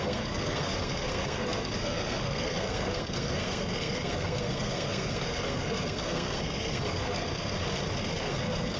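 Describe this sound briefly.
The drive of a solar-and-pedal-powered boat running steadily under way: an even mechanical running noise with a faint, steady high whine.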